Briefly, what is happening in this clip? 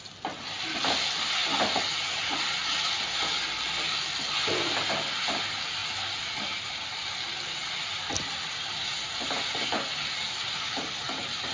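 Onions and tomatoes frying in an open nonstick kadai with a steady sizzle while a spatula stirs and scrapes them round the pan, as the onion-tomato base is sautéed soft.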